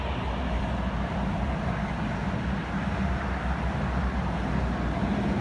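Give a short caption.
A long rolling-highway freight train, lorries carried on low-floor wagons behind red electric locomotives, passing through a station.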